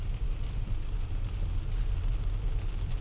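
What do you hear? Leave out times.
Road noise inside a Tesla's cabin on a wet highway: a steady low rumble with the hiss of tyres on wet pavement and rain on the car.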